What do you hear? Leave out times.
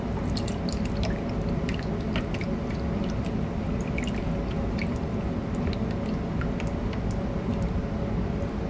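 Silicone spatula stirring a runny butter mixture in a plastic mixing bowl: soft wet sloshing and many small irregular clicks and taps of the spatula against the bowl, over a steady low hum.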